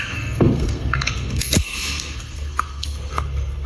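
A beer can's ring-pull cracked open, then a person chewing and biting on chicken feet, with a string of short sharp clicks, the loudest a little under two seconds in.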